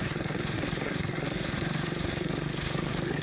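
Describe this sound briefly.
Vehicle engine running steadily while driving, with a fast, even pulse.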